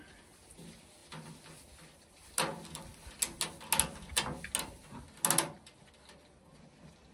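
A strap being tightened around a galvanized metal trash can: a run of about half a dozen sharp metallic clicks and knocks, starting about two and a half seconds in and lasting some three seconds.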